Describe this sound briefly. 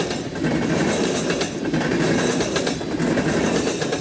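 Freight cars of a passing freight train rolling by at close range: a steady rumble of wheels on rail with a continual run of clickety-clack as the trucks cross the rail joints.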